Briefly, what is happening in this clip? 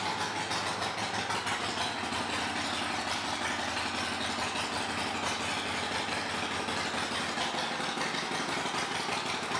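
Harley-Davidson Iron 883's air-cooled 883 cc V-twin running at a steady idle through Vance and Hines exhaust pipes, loud.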